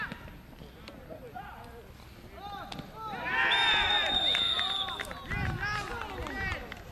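Rugby players and touchline spectators shouting. About three and a half seconds in, a referee's whistle gives one long blast of a second and a half as the shouting swells, and play stops.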